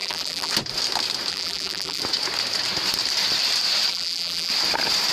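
Hailstorm: hailstones coming down and striking hard surfaces, a dense, steady patter of many small clicks over a continuous hiss.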